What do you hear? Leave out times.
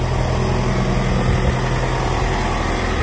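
Diesel engine of a Sany SY80U tracked excavator running steadily while the upper structure slews round and back, with a few sharp knocks now and then.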